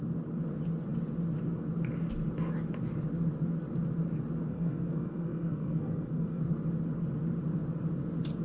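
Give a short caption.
Steady low background hum.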